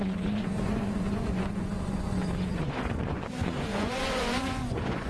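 Quadcopter drone's motors and propellers buzzing close to the onboard microphone. The buzz holds a steady pitch, then about three seconds in it shifts, and its pitch swells up and falls back as the motors change speed to tilt the drone.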